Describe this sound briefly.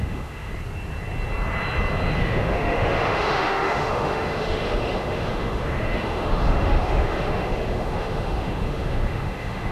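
A-4 Skyhawk jet going by.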